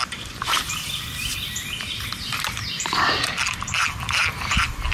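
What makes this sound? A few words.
fishing reel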